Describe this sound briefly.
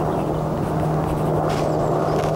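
Pencil scratching on drawing paper in uneven sketching strokes, with a faint steady hum underneath.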